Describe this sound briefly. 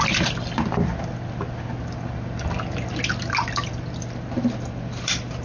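Small kitchen sounds while cooking.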